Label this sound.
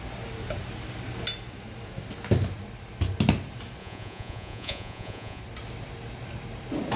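drill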